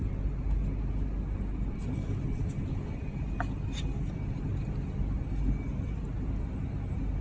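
Steady low background rumble, with two faint short clicks about three and a half seconds in as the plastic snap buttons and foam strip of a face shield are handled.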